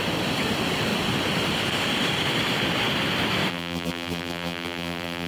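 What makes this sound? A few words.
ocean surf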